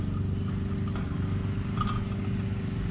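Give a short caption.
An engine running steadily at an unchanging pitch.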